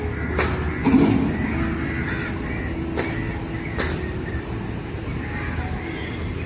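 Outdoor riverside ambience with crows cawing over steady background noise and a constant high-pitched whine.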